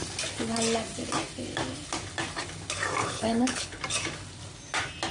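Flat spatula stirring and scraping a thick dal-and-egg tadka around a black kadai in irregular strokes, over the hiss of the mixture sizzling in the hot pan. A couple of short squeaks come through, about half a second in and again past three seconds.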